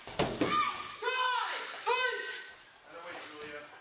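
A couple of sharp thuds of bodies moving on the mat, then two loud shouts about a second apart: kiai from students striking as they break a rear strangle in a self-defence drill.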